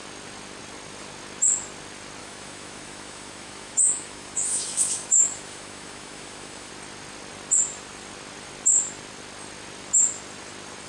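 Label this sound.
nestling bird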